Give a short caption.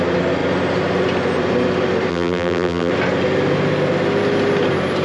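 New Holland tractor's diesel engine running steadily under load from inside the cab, pulling a disc cultivator through the soil.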